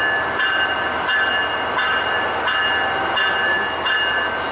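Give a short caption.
A train approaching, its rumble building.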